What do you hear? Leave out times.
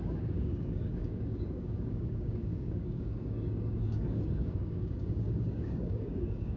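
Steady rumble of a Vande Bharat Express electric multiple-unit train running at speed, heard from inside the coach.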